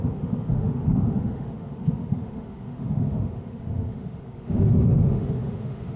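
Thunder rumbling: a deep rolling rumble that starts suddenly, fades, then swells louder again about four and a half seconds in.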